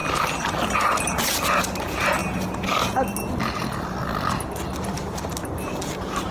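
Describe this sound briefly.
A dog tugging on a ball-on-a-rope toy.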